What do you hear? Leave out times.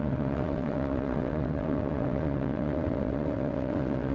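Sport motorcycle engine running at a steady cruising speed, with wind rushing over the microphone.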